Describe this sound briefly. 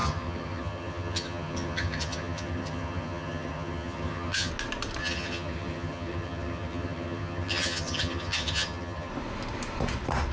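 Light metallic clicks and clinks in scattered clusters as shock pliers and a hand tool grip and turn small metal RC buggy shock bodies and caps, with parts set down on the bench.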